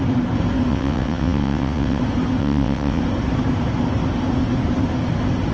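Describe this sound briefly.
Steady cabin noise inside an Airbus A380-800 on its descent: engine drone and rushing airflow, with a steady low hum.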